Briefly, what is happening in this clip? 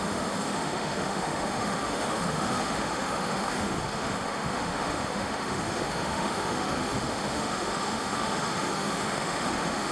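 Helicopter running steadily: a constant rush of engine and rotor noise with high, steady turbine whine tones over it.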